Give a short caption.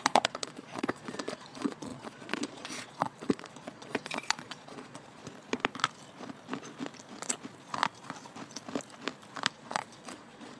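Close-miked crunching and chewing of brittle baked clay pieces coated in a creamy paste, with sharp, irregular crackles from the mouth throughout.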